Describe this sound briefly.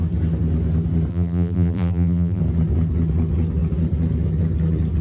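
Off-road race truck's engine started after sitting through the winter.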